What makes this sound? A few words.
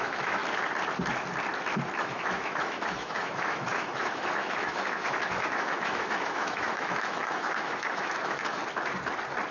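applause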